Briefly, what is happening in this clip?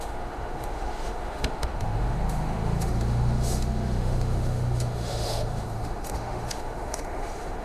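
Fingers squishing and mashing rice on a plate, scraping the plate surface, with short wet clicks of chewing. A steady low hum runs underneath.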